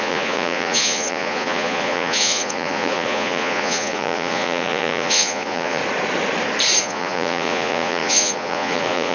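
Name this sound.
fly reel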